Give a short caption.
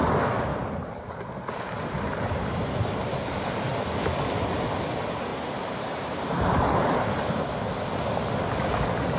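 Small sea waves breaking on a pebble beach, with a continuous wash of water over the shingle. Four louder surges rise and fall as waves come in.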